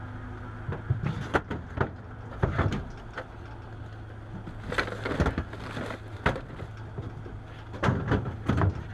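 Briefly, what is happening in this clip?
Plastic traffic cones being lifted, dropped and stacked on the metal deck of a traffic-management truck, a run of irregular knocks and clatters, over the steady low hum of the truck's engine running.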